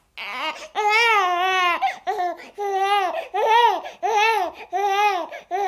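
A baby crying in a string of short wails, a little more than one a second, each rising and falling in pitch. The crying stands in for the doll waking up hungry.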